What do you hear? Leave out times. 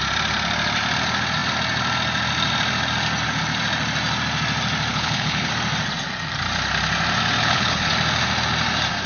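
Massey Ferguson 1035 DI tractor's three-cylinder diesel engine running steadily as it pulls a cultivator through dry tilled soil.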